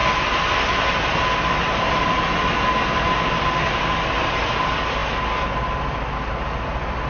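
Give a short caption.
Sawmill machinery running steadily, a constant loud hiss with a steady whine.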